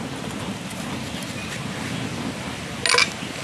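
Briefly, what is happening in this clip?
Small wood fire being fed with dry sticks: scattered crackles and twig snaps.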